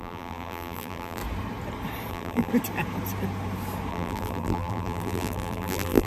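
A car engine idling close by: a steady low hum that comes in about one and a half seconds in and holds.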